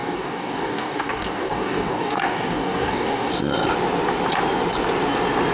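Light, scattered clicks and taps of oscilloscope probes and clip leads being handled and hooked onto a breadboard circuit, with a short low thump a little past halfway, over a steady background hum.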